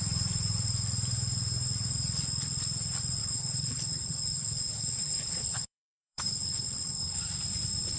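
Steady high-pitched drone of insects over a low, even rumble. About five and a half seconds in, all sound cuts out for about half a second, then the same drone resumes.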